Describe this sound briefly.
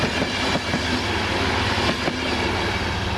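A Romanian CFR LDH diesel-hydraulic locomotive hauling a passenger train.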